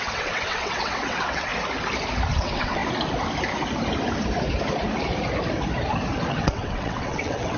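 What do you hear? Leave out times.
Steady rush of running water among rocks: a small river flowing out from a rock crevice.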